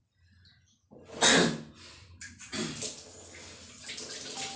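Water running from a wall tap and splashing into a plastic basin while hands are rinsed under it, a steady hiss starting about two and a half seconds in. A single loud sudden burst comes about one and a half seconds in, just before it.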